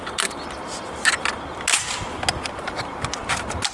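Baikal MP-153 12-gauge semi-automatic shotgun being loaded by hand: a few sharp, irregular metallic clicks as shells are pushed into the tube magazine, the loudest about two seconds in.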